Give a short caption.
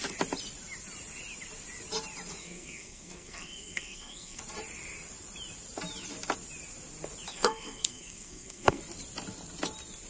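Small fish frying in hot oil in a frying pan: a steady high hiss with scattered crackles and clicks as a fork lifts pieces out of the pan. Birds chirp now and then.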